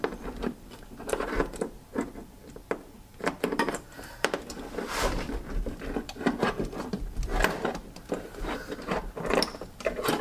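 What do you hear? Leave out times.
Irregular clicks, knocks and rubbing from a socket on extensions and hands working among the hoses and wiring at the back of an engine, feeling for the coolant temperature sensor to fit the socket onto it.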